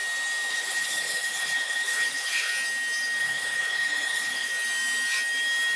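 Table saw running steadily with a constant high whine over a hiss as a board is fed past the blade on a sliding table.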